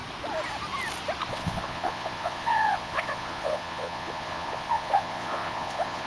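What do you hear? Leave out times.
Five-week-old White Swiss Shepherd puppies whimpering and yipping in short high squeaks while playing.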